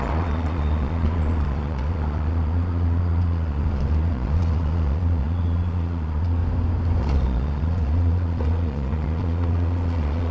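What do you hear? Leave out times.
Diesel engine of a demolition excavator running steadily as a low drone, with a few faint knocks now and then.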